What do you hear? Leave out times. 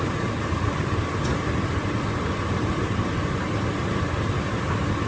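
Hotpoint tumble dryer running, its drum turning with a dog's bed inside: a steady hum and rush of air with a faint constant whine.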